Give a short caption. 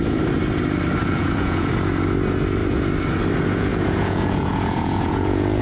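SSR 110 pit bike's single-cylinder four-stroke engine running under way on a trail.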